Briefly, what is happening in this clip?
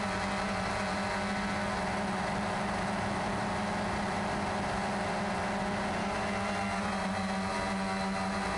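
Cheerson CX-20 quadcopter's motors and propellers buzzing steadily in flight, heard through its onboard camera, the pitch wavering slightly as the motor speeds adjust.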